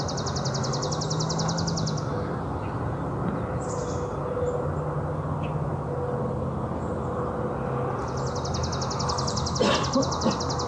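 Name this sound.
songbird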